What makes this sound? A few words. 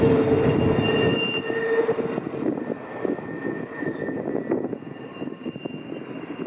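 freight train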